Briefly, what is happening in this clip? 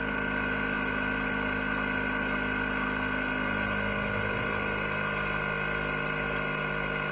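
CNC milling machine cutting an aluminium block under flood coolant: a steady whine from the spindle and stepper-driven axes, its tones shifting in pitch a few times as the toolpath changes direction.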